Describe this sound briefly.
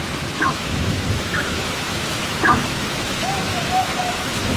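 Heavy rain falling steadily on the ground and surfaces, a constant hiss with scattered sharper drop taps.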